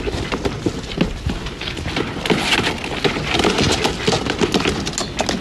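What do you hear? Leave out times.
Ducks quacking while being carried in a wire crate, over a lot of clattering and crunching handling noise.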